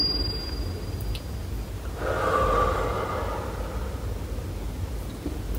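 A struck chime's ring dying away in the first half-second, then one slow, soft breath out about one and a half seconds in, lasting a second or so: the last deep exhale of a guided breathing exercise.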